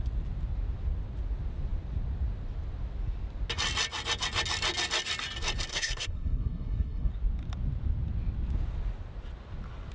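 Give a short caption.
Hand saw cutting through wood in quick, even strokes.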